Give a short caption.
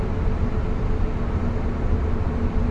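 Steady low rumble and hum of a moving road vehicle heard from inside, with tyre noise on a wet road and a constant drone.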